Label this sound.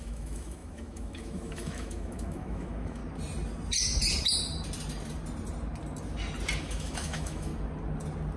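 lovebird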